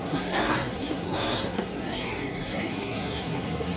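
Two short, high-pitched bird calls about a second apart, with fainter birdsong after them, over a steady outdoor hiss.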